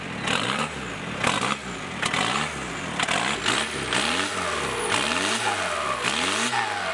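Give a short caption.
Cummins diesel engine swapped into a VW Beetle, just cold-started and being revved over and over through its stack exhaust.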